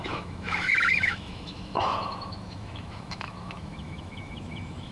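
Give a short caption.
Kayak being paddled across calm water.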